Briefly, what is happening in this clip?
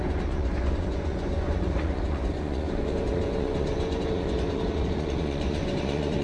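Mini excavator's diesel engine running steadily under load as it works, with several sharp clanks and scrapes of the steel bucket against broken concrete slab.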